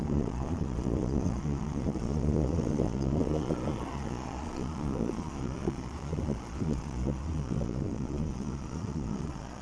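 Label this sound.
wind noise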